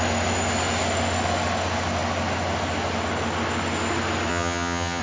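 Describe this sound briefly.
An F40PH-2 diesel locomotive and LRC passenger cars rolling out of a station.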